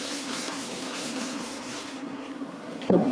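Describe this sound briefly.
A cloth wetted with acetone rubbing back and forth over a lightly sanded wooden tabletop, a steady scratchy wiping.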